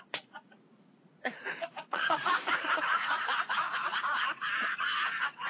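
Several people laughing in the studio: a few short sounds, then laughter starting about one and a half seconds in and swelling into a steady, choppy outburst.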